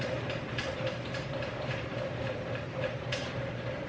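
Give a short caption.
Homemade worm-casting shaker running: a small electric motor hums steadily while its belt drive bounces a quarter-inch wire-screen basket, which rattles with fast light ticking.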